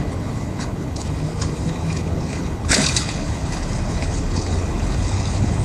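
A stepper bike drops off stone steps and lands on cobblestones with one sharp clack about two and a half seconds in, followed by a brief rattle, then its small wheels rolling over the cobbles.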